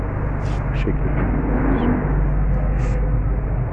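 A steady low mechanical hum runs throughout, with a few brief high chirps over it.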